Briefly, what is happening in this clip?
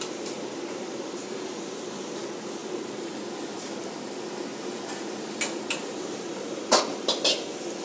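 Steady rushing noise of commercial kitchen gas burners and extraction, with sharp metallic clanks of a steel ladle and wok against stainless steel pots.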